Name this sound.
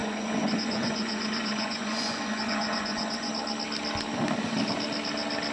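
insects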